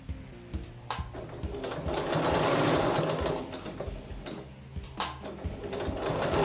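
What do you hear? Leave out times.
Electric domestic sewing machine stitching a fabric strap.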